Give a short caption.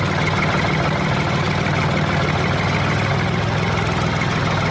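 Tractor engine running steadily at a low, even idle.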